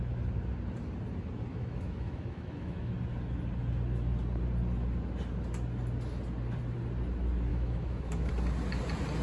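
Steady low rumble and hum of a 500 series Shinkansen heard inside a passenger car, with a few faint ticks.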